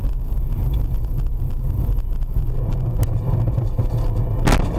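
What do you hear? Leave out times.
Car driving, heard from inside the cabin through a dashcam microphone: a loud, steady low road-and-engine rumble.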